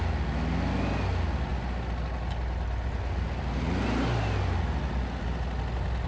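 Air-cooled VW Beetle flat-four engine running on a stand, its throttle opened by hand at the 30 PICT carburetor so the revs rise and fall twice, near the start and again about three and a half seconds in. The engine has just been started on the freshly cleaned carburetor, which was empty of fuel and is being given a little gas to keep running.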